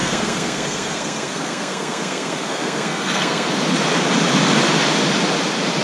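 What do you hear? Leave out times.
Ocean surf breaking and washing up a sandy beach, with wind buffeting the microphone.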